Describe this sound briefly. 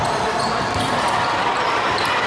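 A basketball bouncing on a gym floor during play, a string of short thumps, over steady crowd chatter in the gym.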